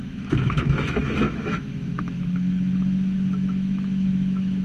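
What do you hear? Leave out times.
Nissan GQ Patrol 4WD engine running as the vehicle works along a rough sandy track, its note rising and falling with the throttle.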